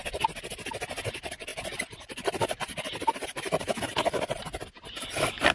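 Bow drill in use: the wooden spindle grinding in the notched hearth board as the bow is sawn rapidly back and forth, a fast, dense scratching with a few louder strokes about four and a half seconds in. The friction is charring the hearth board into hot, sooty black dust.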